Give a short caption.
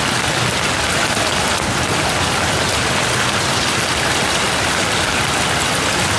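Steady rain falling on trees and ground, with scattered single drops ticking louder now and then.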